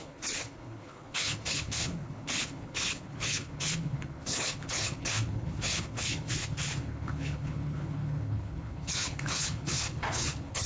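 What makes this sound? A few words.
spray can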